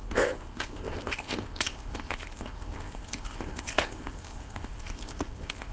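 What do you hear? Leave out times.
Close-miked slurping and chewing of cold noodles, in irregular short wet bursts.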